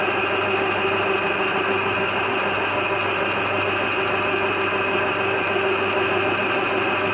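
Electric drain-cleaning machine running steadily with a constant motor whine, spinning its coiled spring cable down a clogged bathroom floor drain.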